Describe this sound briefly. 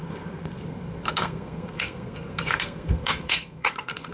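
Plastic toy food pieces clicking and clattering as they are handled and set down on a plastic plate and cutting board.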